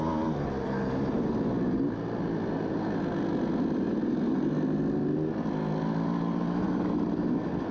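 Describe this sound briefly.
Enduro dirt bike engine revving up and down under throttle while riding an off-road trail, its pitch climbing and dropping again and again with shifts and throttle changes.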